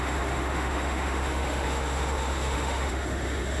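Semi truck's diesel engine idling with a steady low rumble.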